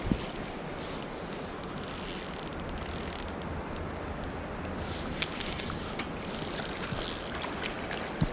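Spinning reel clicking and whirring as a hooked steelhead is played on the line, with a few sharp clicks standing out, over a steady rush of creek water.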